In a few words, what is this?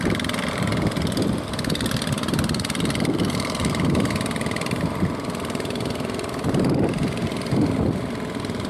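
boat engine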